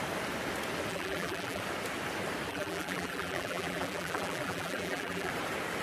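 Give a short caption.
Steady rush of running water, like a stream.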